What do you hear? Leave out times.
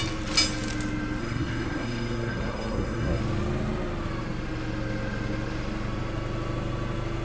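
Rollback truck's Cummins L10 diesel running steadily, its pitch dipping and rising slightly as the load changes.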